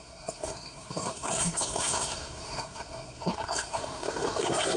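Dark used transmission fluid poured from a plastic jug through a funnel into a plastic container: faint pouring with a few light taps, growing louder near the end.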